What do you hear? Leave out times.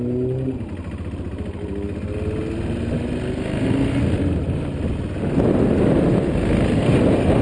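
Yamaha XT660X's single-cylinder engine pulling away, its pitch rising through the first gears with a break at a gear change.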